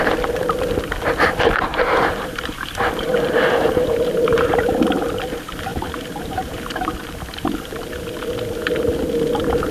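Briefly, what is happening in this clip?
Muffled underwater noise through a camera's microphone: water swishing and gurgling against the camera in several louder surges over a steady low hum.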